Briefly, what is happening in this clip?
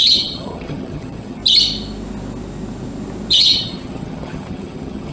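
A small bird chirping.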